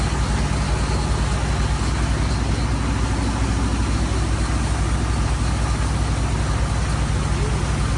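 Engine of an HF120W water well drilling rig running steadily as the rig drills, a constant low hum with no change in speed.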